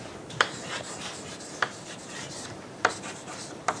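Chalk writing on a chalkboard: four sharp taps of the chalk against the board, spread across the few seconds, with faint scratching between them.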